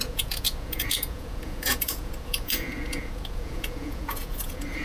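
Irregular small metallic clicks and brief scrapes of hand tools working at the exhaust valve of a GY6-clone scooter engine during a valve lash adjustment, with one sharper click about two and a half seconds in.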